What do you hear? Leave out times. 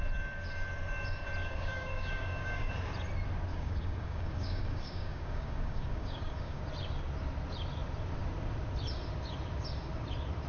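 Approaching diesel freight train led by a Norfolk Southern GE AC44C6M locomotive: a low rumble that slowly grows louder.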